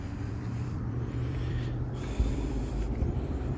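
Road traffic passing: a steady low engine hum with tyre noise, and one short knock about two seconds in.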